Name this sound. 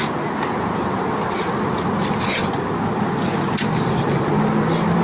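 masking tape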